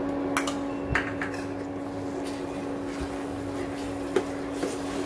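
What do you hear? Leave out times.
A steel spoon scrapes and taps against a nonstick pan as thick milk halwa is stirred, over the steady hum of an induction cooktop.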